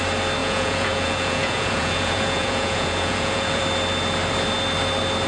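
Steady industrial plant noise: a continuous rushing roar with a low hum and a few steady whining tones, unbroken and without distinct knocks or impacts.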